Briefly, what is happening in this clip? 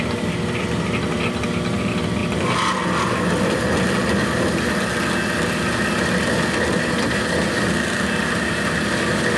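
Clausing Kalamazoo horizontal bandsaw running, its blade cutting through 416 stainless steel round bar under coolant: a steady mechanical hum with a constant whine.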